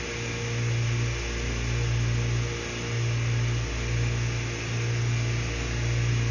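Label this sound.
boat engine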